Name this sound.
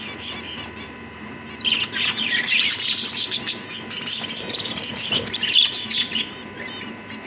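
bird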